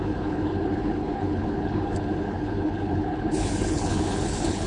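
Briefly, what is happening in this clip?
Spray gun hissing as it sprays automotive 2K paint onto a diecast toy trailer.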